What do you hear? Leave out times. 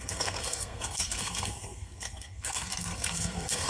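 Plastic wrapper of a hockey card pack crinkling as it is worked open by hand, with the cards inside being handled. Faint scattered crinkles and clicks.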